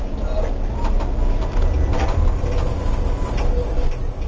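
A tram running along street track, heard from inside the moving car: a steady, loud low rumble with a few faint clicks.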